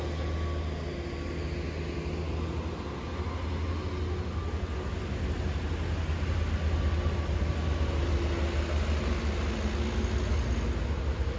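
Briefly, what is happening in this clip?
Heavy diesel truck engine working uphill at low speed as a MAN tractor unit hauls a crane on a low-loader trailer, with a steady droning tone over the engine and passing traffic.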